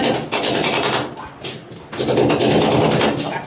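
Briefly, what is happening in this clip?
Hammer rapidly striking nails into a concrete wall, in three bursts of quick blows with short pauses between.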